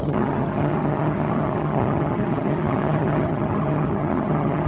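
Steady low roar of the erupting Fogo volcano near the source of its lava flows.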